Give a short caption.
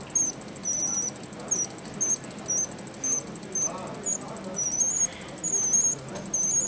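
Jaquet Droz Charming Bird singing-bird automaton wristwatch warbling.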